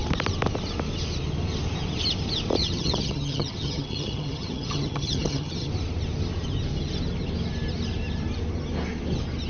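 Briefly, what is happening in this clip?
Outdoor ambience of birds calling, with many short chirps over a steady low rumble.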